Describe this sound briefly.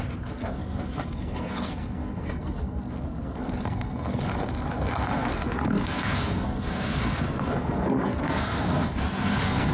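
Sponge soaked with soapy detergent being squeezed again and again, each press a wet, foamy squelch that swells and fades.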